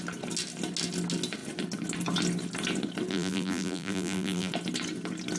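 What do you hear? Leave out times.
Water running hard and splashing, with a steady low hum under it.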